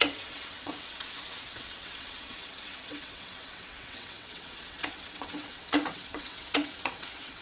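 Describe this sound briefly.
Chopped onions sizzling in hot oil in a nonstick pan, stirred with a wooden spatula so they fry until browned.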